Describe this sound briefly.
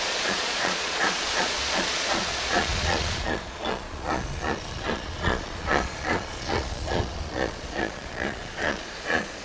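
Midland 4F 0-6-0 steam locomotive 43924 working steadily on approach.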